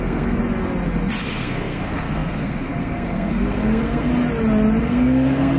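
Tezeller TezAuto LF1200 city bus engine running as heard from inside the passenger cabin, its pitch wandering and then climbing as the bus pulls along. A sudden hiss of compressed air starts about a second in and carries on underneath.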